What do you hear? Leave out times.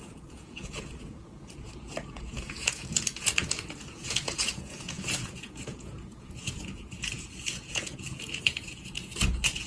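Hands crinkling and folding wrapping around a pack of chewing gum.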